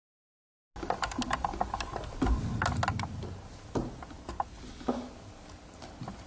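An irregular scatter of light clicks and taps, from papers being handled on a clear acrylic lectern. It starts about a second in and dies away after about five seconds.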